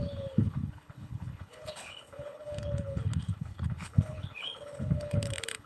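Doves cooing in repeated low phrases, with a few short chirps from small birds.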